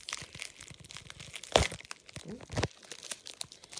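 Bubble wrap and packing paper crinkling and crackling as wrapped items are handled in a cardboard box, with a sharp crack a little under two seconds in.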